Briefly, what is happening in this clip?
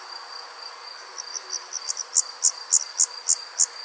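Summer night insects calling: a steady high-pitched trill runs throughout.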